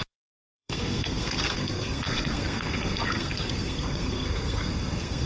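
Water splashing in short, quick spatters as a hooked fish thrashes at the side of a canoe while the angler reaches down to land it, over a steady low rumble. The sound cuts out completely for about half a second near the start.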